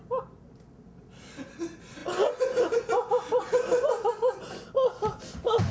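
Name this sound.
laughter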